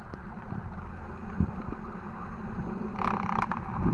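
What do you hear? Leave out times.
Muffled underwater noise from a camera held in the sea.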